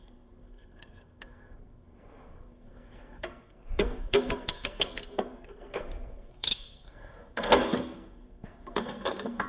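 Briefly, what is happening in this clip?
Snap-ring pliers working a snap ring out of a screw compressor's shaft-seal bore.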